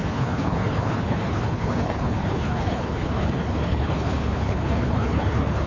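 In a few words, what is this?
rumble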